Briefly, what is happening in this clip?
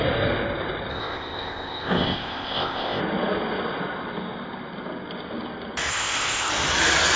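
Electric hobby-grade RC monster truck with a Castle 2100 kV brushless motor, driven hard on a concrete floor: motor and drivetrain noise with tyre noise, rising and falling in pitch and loudness in repeated surges as it accelerates and slows.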